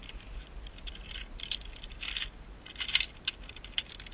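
Steel carabiners and a zipline pulley trolley clinking and jangling against each other on the cable as they are handled. The sound is a string of sharp metallic clicks, bunched in several short clusters.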